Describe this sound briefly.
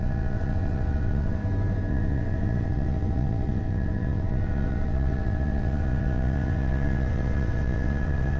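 Helicopter engine and main rotor heard from inside the cabin, running under power as it lifts off and climbs away: a loud, steady low drone with several steady whining tones above it.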